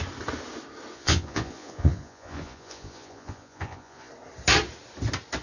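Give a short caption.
A handful of separate knocks and clicks from wooden wardrobe doors and their latches being handled.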